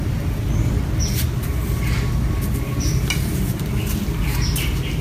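Small birds chirping in short, high calls every second or so, with a few light clicks among them.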